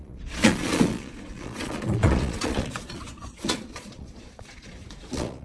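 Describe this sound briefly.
PVC plumbing fittings clattering and knocking together as hands rummage through a toolbox, with a plastic bag rustling.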